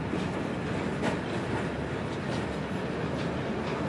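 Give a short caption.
Freight wagons of a long train rolling past: a steady rumble of steel wheels on rail, with scattered clicks of the wheels over the rail joints.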